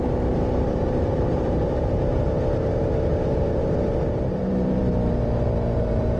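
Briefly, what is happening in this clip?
Motorcycle engine running under way, its note rising and falling with speed.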